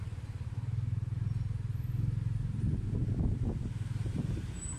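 Motorcycle engine of a tuk-tuk running steadily as it pulls the passenger carriage, heard from inside the carriage. A few knocks and rattles come in about three seconds in.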